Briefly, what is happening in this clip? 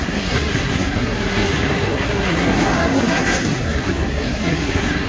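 Freight train of open-top coal hopper cars rolling steadily past, a continuous rumble with the steel wheels clacking over the rail joints.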